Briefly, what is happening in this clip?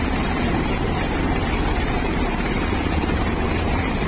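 Presidential helicopters on the ground, their turbine engines running with a loud, steady noise and a low hum.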